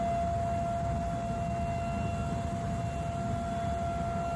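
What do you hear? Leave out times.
The Soda Springs captive geyser in full eruption, its water jet making a continuous rushing roar. A steady whistle-like tone rides over it throughout.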